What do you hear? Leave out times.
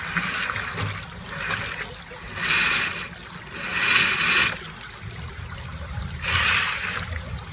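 Running water of a shallow creek, with repeated short bursts of splashing as a radio-controlled crawler truck's tyres churn through it.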